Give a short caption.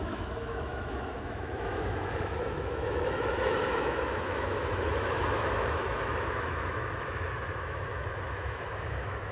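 Jet airliner's engines as it lands and passes close. The engine whine slides down in pitch.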